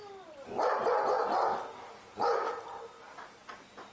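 Dogs barking: a short whine at first, then a rapid flurry of barks about a second in, a single loud bark about halfway through, and a few fainter barks near the end.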